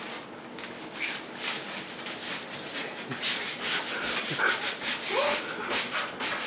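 A straw broom's bristles swishing and scraping across a hard floor in quick repeated strokes, with a dog giving a few short whines in the second half.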